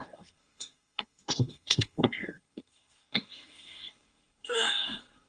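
Scattered knocks and rustles of people moving close to the microphone, with a short breathy hiss about five seconds in.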